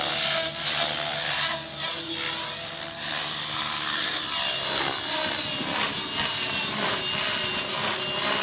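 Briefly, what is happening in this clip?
Electric RC helicopter, a Thunder Tiger X50-E with a Hacker Turnado 580KV brushless motor, spooling up on the ground.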